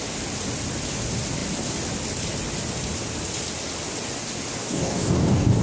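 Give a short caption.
Heavy rain falling steadily, with thunder.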